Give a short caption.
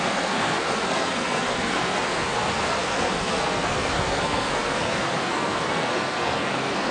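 Creek water rushing over rocks and low rocky ledges in small rapids: a steady, unbroken rush of white water.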